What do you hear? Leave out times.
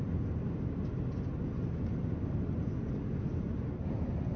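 Steady low rumble inside the cabin of an Airbus A380 in cruise flight: engine and airflow noise.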